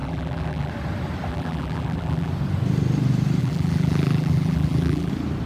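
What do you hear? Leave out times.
Low, wavering rumble of an Airbus A320-216's CFM56 jet engines as the airliner climbs away, fading into the distance.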